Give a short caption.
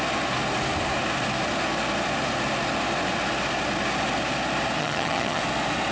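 Heavy machinery engines running: first a louder engine sound whose pitch wavers a little.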